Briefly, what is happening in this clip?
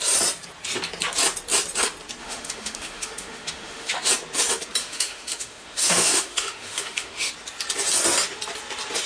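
Eating at a table: chopsticks clicking and scraping against porcelain plates and a pickle bowl.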